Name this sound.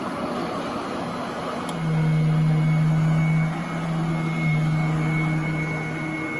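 vacuum cleaner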